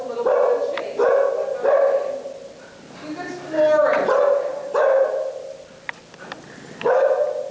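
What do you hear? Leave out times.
A bearded collie barking at sheep.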